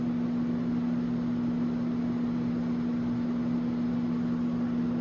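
Sharp Comfort Touch window air conditioner running: the steady rush of its fan with a constant low hum beneath.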